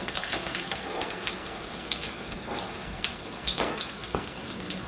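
Egg-battered potato cakes frying in hot oil in a pan: a steady sizzle with frequent sharp spattering pops.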